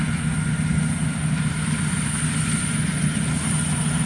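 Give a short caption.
WD102 Pro rice combine harvester running steadily while cutting and threshing rice, an even engine drone.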